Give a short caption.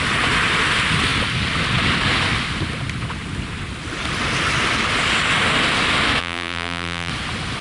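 Small sea waves breaking on a sandy beach.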